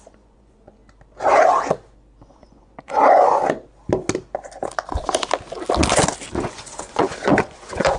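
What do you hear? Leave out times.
A Panini Chronicles Baseball hobby box being opened by hand.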